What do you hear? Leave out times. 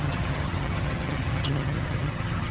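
Heavy vehicle engine running steadily as a low rumble, with a few light clinks and taps here and there.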